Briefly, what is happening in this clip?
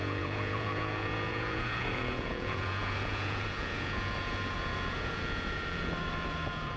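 Police motorcycle engine revving hard and dropping back again and again as it accelerates and shifts through the gears in a pursuit. A siren's fast warble comes and goes several times over it.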